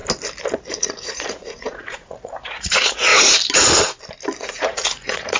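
A person slurping jjapaguri, saucy black-bean instant noodles, close to the microphone: two long slurps a little past halfway, with wet chewing and smacking between.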